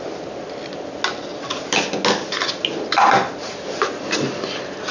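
Hands handling gift ribbon and a small embossed paper box on a craft mat: a scattered series of short rustles and light taps, the loudest a little past three seconds in.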